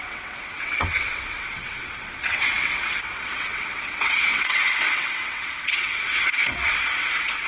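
Ice hockey skate blades scraping and carving on the ice in bursts, with sharp clacks of sticks and puck. Two of the impacts, about a second in and near the end, land with a dull thud through the goal frame.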